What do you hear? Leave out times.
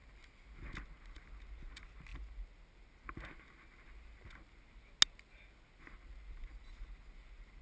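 Handling noise on a climber's body-worn GoPro Hero2: rustling and scraping as the camera housing brushes rock and clothing, with a low wind rumble on the microphone.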